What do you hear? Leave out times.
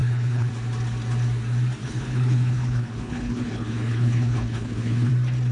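Car engine running in gear, driving the rear axle with the rear wheels lifted off the ground.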